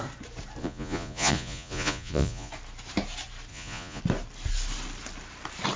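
Hands handling a cardboard helmet box: turning it over, opening its flaps and handling the cloth bag inside, giving irregular cardboard knocks, scrapes and rustles.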